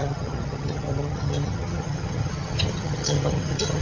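Two people eating rice and curry by hand from steel plates: scattered short clicks and smacks, with a few sharper ones near the end, over a steady low hum.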